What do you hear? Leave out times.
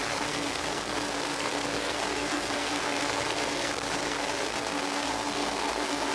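Torpedo TD55A Adriatic tractor's diesel engine running steadily under way, holding an even pitch and level throughout.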